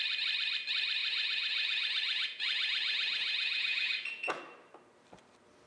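Coocase topcase's motion-sensor alarm going off: a loud, shrill siren of rapid rising chirps, broken into bursts about every second and a half. It cuts off about four seconds in as it is disarmed with the remote, followed by a click and a short beep.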